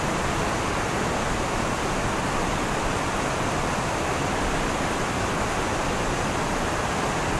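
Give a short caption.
Waterfall pouring into a pool: a steady, even rushing of falling water.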